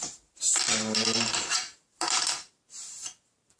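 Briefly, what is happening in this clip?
Small hard objects clicking and clinking as they are handled on a tabletop, in scattered short taps.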